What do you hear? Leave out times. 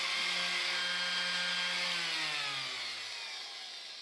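Electric random orbital sander running with a steady hum.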